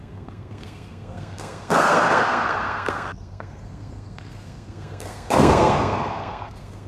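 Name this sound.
cricket bat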